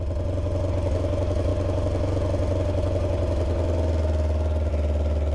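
Kawasaki Ninja 300's parallel-twin engine running steadily at a constant speed.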